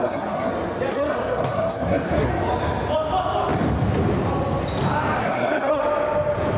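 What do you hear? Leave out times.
Futsal game in a large sports hall: players calling and shouting to each other, with the thuds of the ball being kicked and bouncing on the hard court.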